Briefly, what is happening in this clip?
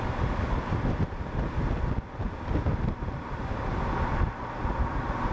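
Steady road and tyre noise of a vehicle driving at highway speed, with wind rushing over the microphone.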